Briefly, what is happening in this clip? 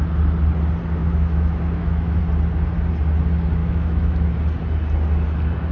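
Steady low machinery hum holding one constant pitch, with a faint general outdoor hiss over it.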